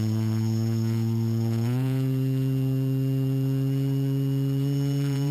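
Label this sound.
quadcopter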